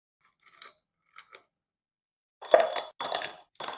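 Ice cubes dropped into a tall glass, clinking and clattering against the glass. A couple of faint clinks come first, then three loud bursts from about two and a half seconds in.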